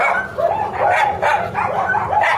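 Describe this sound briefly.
Shiba Inu puppies yipping and barking.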